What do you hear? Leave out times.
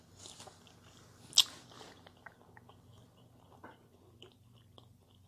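Chewing and mouth sounds of a person eating a large burger, with scattered sharp clicks and brief rustling of the paper wrapper as it is handled, over a steady low hum.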